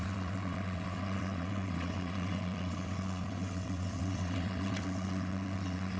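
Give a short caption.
John Deere 4450 tractor's six-cylinder diesel engine running at a steady, even pitch under load while it pulls a round baler through hay.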